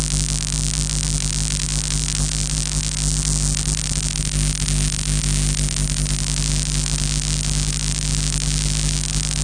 Sound effects > Objects / House appliances
Electromagnetic Field Recording of USB Charger
Electromagnetic field recording of a USB Charger. #0:00 recording from the side #0:23 recording from the front Electromagnetic Field Capture: Electrovision Telephone Pickup Coil AR71814 Audio Recorder: Zoom H1essential
charger, coil, electric, electrical, electromagnetic, field, field-recording, magnetic, noise, pick-up, pickup, usb